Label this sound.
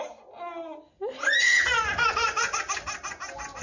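child laughter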